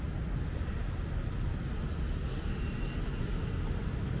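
Outdoor city street ambience: a steady low rumble of traffic mixed with wind buffeting the microphone.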